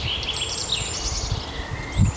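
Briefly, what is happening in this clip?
Songbirds chirping and twittering in quick repeated phrases, with several birds overlapping.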